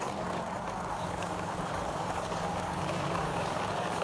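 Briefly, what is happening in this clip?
A steady engine-like drone that wavers in pitch.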